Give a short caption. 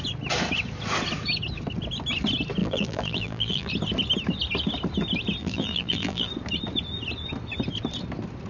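A brood of newborn Pekin ducklings peeping constantly, many short high calls overlapping.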